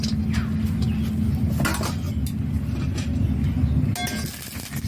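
Sharp metallic clinks in a steel karai as peanuts are put into hot oil to fry, a few separate strikes, the clearest about two seconds in and near the end. A steady low hum runs underneath.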